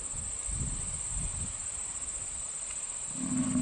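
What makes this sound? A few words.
bison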